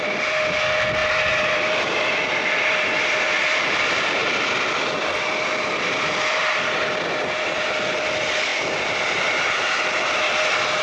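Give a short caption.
Airliner engines running with a steady whine, while strong wind buffets the microphone in irregular low gusts.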